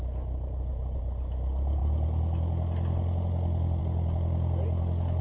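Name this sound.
airplane engine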